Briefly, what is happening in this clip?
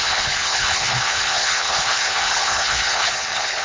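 Cordless drill running steadily with a 5/16-inch bit boring a hole through PVC pipe.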